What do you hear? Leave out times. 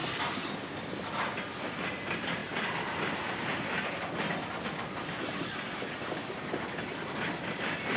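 Empty log flatcars of a freight train rolling past, their steel wheels clacking steadily over the rail joints.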